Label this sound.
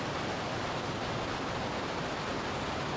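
waterfall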